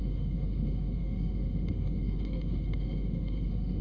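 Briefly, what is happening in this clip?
Gold suction dredge heard underwater: a steady low rumble and hum from the dredge's running engine and pump carried through the water, with scattered small clicks of gravel rattling into the suction nozzle.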